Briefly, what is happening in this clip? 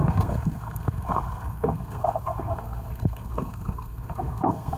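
Fishing boat's engine running steadily at idle, with a few sharp clicks and knocks scattered over it.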